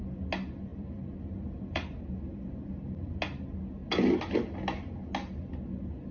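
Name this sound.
metronome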